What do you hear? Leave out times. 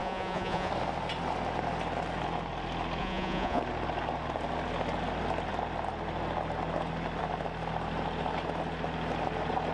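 Kubota compact tractor's diesel engine running steadily as it drives over gravel and works its front loader.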